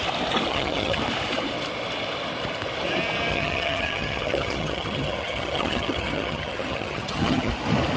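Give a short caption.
River water running over rocks, a steady rush that grows louder, with a few sharp clicks and knocks.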